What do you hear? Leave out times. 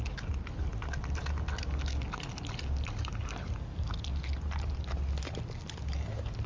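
A pitbull–German shepherd mix chewing raw meat on the bone, held right at its mouth: irregular bites and crunches with sharp clicks of teeth, heard close up.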